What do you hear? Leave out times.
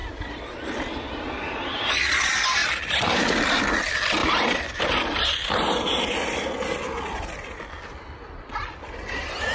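Electric RC off-road trucks driving on a dirt track: their motors and gears whine, the pitch rising and falling as they accelerate and back off in several passes. Sharp knocks of the trucks landing or hitting come through.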